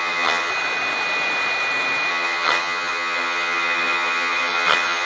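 Home IPL (intense pulsed light) hair-removal handset on automatic mode, firing a flash with a short sharp click three times, about every two seconds, over the steady whine of its cooling fan.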